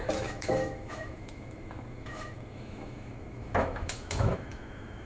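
Pumpkin seeds toasting in an oiled skillet, with scattered sharp clicks and small pops against the pan: a few near the start and a short cluster about three and a half seconds in.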